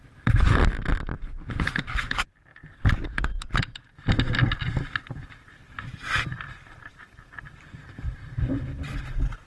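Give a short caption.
Close handling noise on a body-worn action camera: irregular scraping, rubbing and bumping against the microphone.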